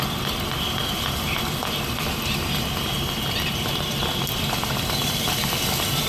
United States Minor Outlying Islands - Laysan albatross soundscape ...
Sand Island ... Midway Atoll ... soundscape with laysan albatross ... canaries ... white terns ... black noddy ... Sony ECM 959 one point stereo mic to Sony minidisk ... background noise ...
December 1997